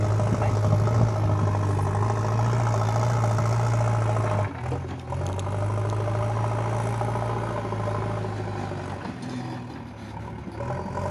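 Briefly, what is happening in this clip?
JCB backhoe loader's diesel engine running under working load, its note dipping and rising again several times as the load on it changes.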